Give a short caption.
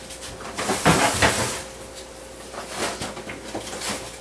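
A table fork pricking the top crust of an unbaked apple pie: irregular soft clicks and scrapes from the tines, in bunches of quick strokes.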